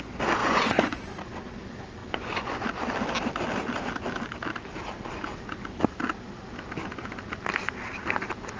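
Striped skunk digging and foraging in garden mulch and grass: faint scratching, crunching and rustling with scattered sharp clicks, and a louder rustle about half a second in.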